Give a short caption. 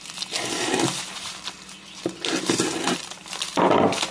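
Plastic mailer bag being slit with a pocketknife and crinkling in the hands, in several short bursts.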